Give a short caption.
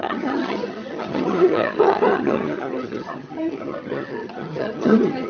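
A small group of people chattering and laughing, several voices overlapping.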